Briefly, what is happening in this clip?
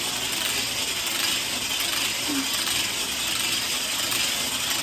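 Weighted smart hula hoop spinning around the waist: its segmented ring and the weighted ball on its cord make a steady, fast, dense rattling clatter of small clicks.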